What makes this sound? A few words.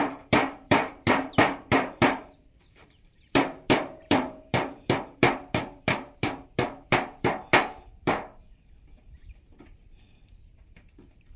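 hammer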